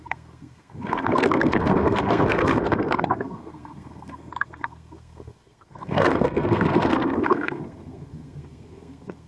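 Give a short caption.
Diver breathing underwater through a hookah-fed regulator.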